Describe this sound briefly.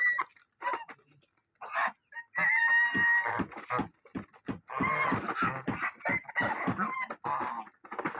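Domestic geese feeding together from a bowl of grain: bills clattering and dabbling in the feed in quick runs of clicks, mixed with a few short calls.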